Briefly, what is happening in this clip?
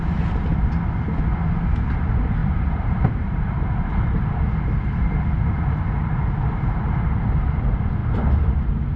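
Tohoku Shinkansen train running at speed, heard inside the passenger cabin: a steady low rumble and rolling noise with a faint steady whine.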